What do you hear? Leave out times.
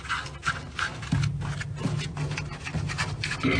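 Hands rubbing and pressing carpet onto the inside wall of a steel gun cabinet, smoothing it down onto spray adhesive: a run of soft brushing strokes.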